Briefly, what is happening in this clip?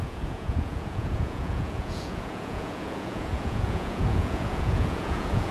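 Uneven low rumbling noise like air buffeting a close microphone.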